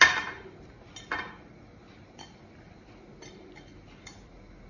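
A glass bowl clinking against the rim of a cooking pot twice, the first knock the loudest, then a few faint ticks, as cooked rice is tipped and pushed out of the bowl into the pot.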